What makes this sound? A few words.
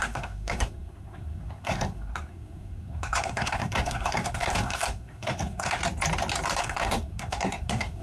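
computer keyboard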